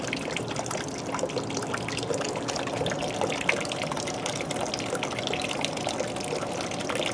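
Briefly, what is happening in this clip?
Water from a swimming pool trickling and splashing steadily, with a faint steady hum underneath.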